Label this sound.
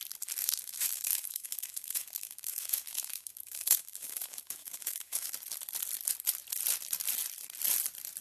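plastic bag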